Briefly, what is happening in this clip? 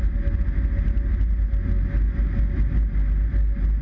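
Cessna 152's piston engine and propeller at low power with wind noise, heard inside the small cabin, a loud steady drone through approach, touchdown and rollout.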